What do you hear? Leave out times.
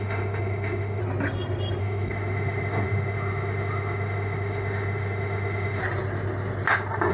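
A kitchen appliance hums steadily and low.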